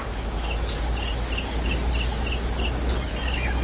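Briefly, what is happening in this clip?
Wetland insects, crickets among them, chirping in short repeated pulses over a steady high trilling buzz, with a few sharper high chirps mixed in.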